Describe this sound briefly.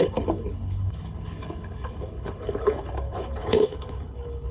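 Metal tube pan and wooden serving board knocking together as the pan of leche flan is turned over onto the board: a few sharp clunks.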